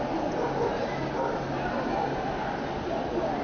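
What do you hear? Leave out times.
A dog barking a few times over the steady chatter of a large crowd.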